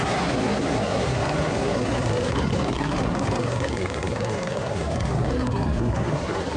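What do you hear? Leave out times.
ATV engine running hard at speed, its revs rising and falling, with heavy wind noise on a helmet-mounted microphone.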